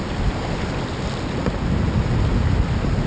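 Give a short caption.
Rushing river water over a shallow rocky rapid, a steady noisy wash close to the microphone, with low rumbling buffeting on the microphone.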